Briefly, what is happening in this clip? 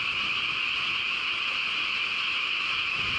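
Dense night chorus of many frogs calling at once, a steady, unbroken high-pitched trilling wash.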